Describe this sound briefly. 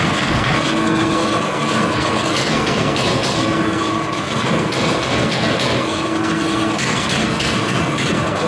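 Mazak conventional lathe turning the crowned face of a 600 mm flat-belt pulley.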